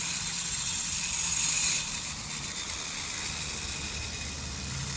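Toy gyroscope's rotor spinning fast after being spun up with compressed air: a low, steady hum with a hiss over it that drops away about two seconds in.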